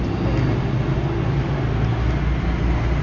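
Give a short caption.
Steady low rumble of background road traffic, with a few faint small clicks.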